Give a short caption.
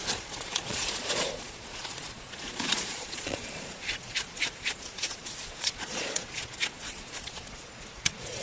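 Bristle brush scratching dirt and needles off freshly picked chanterelles in quick, uneven strokes, mixed with the rustle of moss and forest litter as the mushrooms are picked.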